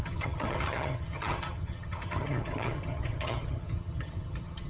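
A thin stream of used engine oil trickling from a Toyota Tundra's oil-pan drain hole into a plastic drain pan, with uneven splashing that is strongest in the first three and a half seconds, over a low steady rumble.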